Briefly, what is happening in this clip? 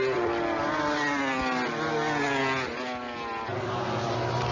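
MotoGP racing motorcycles with 1000 cc four-cylinder engines passing at speed, the engine pitch sweeping up and down as the bikes approach, pass and change gear. The sound jumps abruptly from one pass to the next a few times.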